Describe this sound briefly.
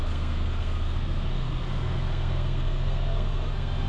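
2010 IC FE school bus being driven, its MaxxForce DT inline-six diesel droning steadily under road noise.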